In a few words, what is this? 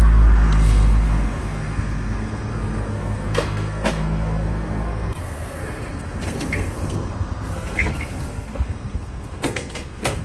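truck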